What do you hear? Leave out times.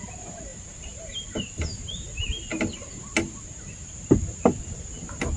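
Outdoor ambience of small birds chirping over a steady high-pitched insect drone.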